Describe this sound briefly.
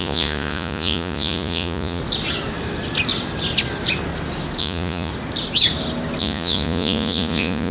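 House sparrows chirping at a feeding spot.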